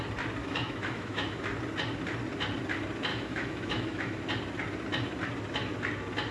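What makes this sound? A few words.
flour mill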